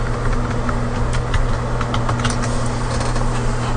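Computer keyboard being typed on: a run of irregular key clicks as a word is entered, over a steady low hum.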